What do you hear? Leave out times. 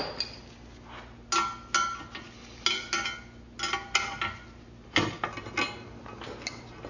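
Iron wagon-tongue straps and plates being handled, set down and fitted: a string of metal clanks, clinks and scrapes, some ringing briefly.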